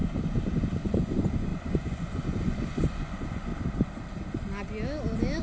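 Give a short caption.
A New Holland combine harvester running steadily as it harvests, heard from a distance, under a gusty low rumble of wind on the microphone.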